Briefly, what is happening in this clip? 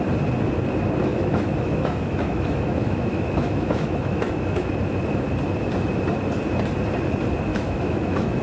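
Train hauled by a pair of English Electric Class 20 diesel locomotives running along the line, heard from aboard. Steady running noise carries a high steady whine and irregular clicks of wheels over rail joints.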